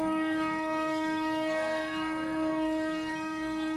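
Train horn sounding one long, steady blast that starts abruptly, as the train enters the market on its way into Maeklong station.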